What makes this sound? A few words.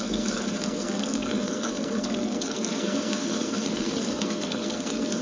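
water pump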